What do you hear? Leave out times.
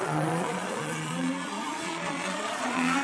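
Two drift cars' engines revving hard at high rpm, their pitch repeatedly climbing and dropping as the throttle is worked through a tandem drift. Rear tyres spin, squealing and hissing, under it all.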